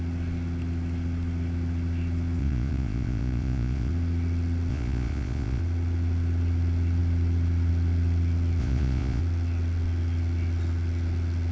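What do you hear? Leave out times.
Turboprop airliner's propeller and engine droning steadily in the cabin, a deep hum with a few higher overtones that swells and eases slightly.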